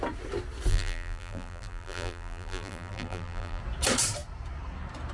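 Pneumatic nail gun firing once, sharply, about three and a half seconds in, nailing a pine tongue-and-groove ceiling board. Before the shot there are a few light knocks and handling noises.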